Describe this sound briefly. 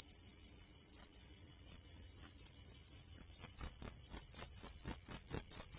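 Crickets.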